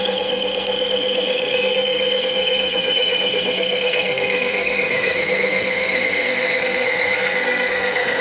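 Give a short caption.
McNaughton Center Saver curved coring blade cutting a kerf into a spinning wooden bowl blank on a lathe.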